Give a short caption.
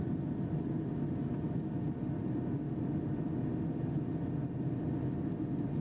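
Cabin noise inside a Boeing 737-800 in flight: the steady, dense rumble of its CFM56-7B turbofan engines and the rushing airflow.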